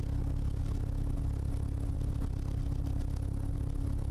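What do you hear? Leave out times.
Citabria's propeller-driven aircraft engine running steadily at low power while taxiing, heard loud from inside the cockpit.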